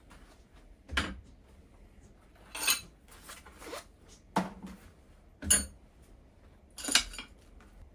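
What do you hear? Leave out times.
Irregular metallic clinks and knocks of hand tools and loose parts being handled on a stripped-down Mazda 13B rotary engine. About a dozen sharp strikes are spread out at uneven gaps.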